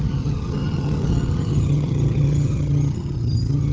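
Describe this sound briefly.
Motorcycle engine running steadily while the bike creeps down a rocky dirt track.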